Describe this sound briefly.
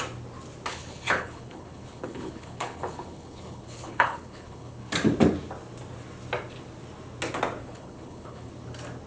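Wooden cedar shingles clacking and tapping as they are picked up and set against a plywood box.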